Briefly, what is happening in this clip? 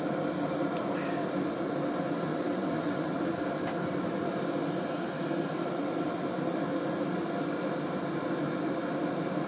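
Hcalory HC-A01 portable all-in-one diesel heater running steadily: its blower and burner make a constant hum with several steady tones.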